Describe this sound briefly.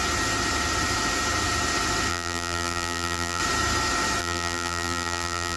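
Okuma LB35 II CNC lathe running a program with no cutting: a steady machine whine over a hiss as the turret traverses along the bed.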